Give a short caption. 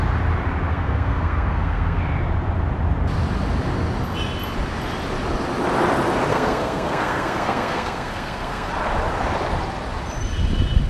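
Road vehicle's engine running, heard from inside the cabin during a ride.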